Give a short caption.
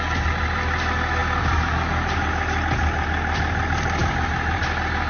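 4x4 engine running steadily at low revs while the vehicle crawls slowly over a rough, rutted track.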